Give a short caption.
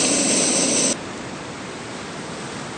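Steady hissing of a kettle boiling for a brew, cut into a few short pieces.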